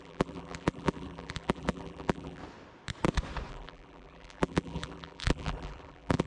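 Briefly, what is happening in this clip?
Fireworks display.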